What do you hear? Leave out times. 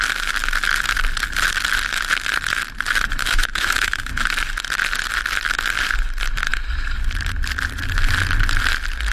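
Wind noise and the hiss of skis sliding over fresh snow, heard from a camera on a pole carried downhill: a steady rushing noise with gusts of low rumble and a few light knocks.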